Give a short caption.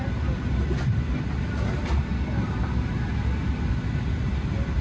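Steady low rumble of a Boeing 737-700's cabin while it is parked before taxi.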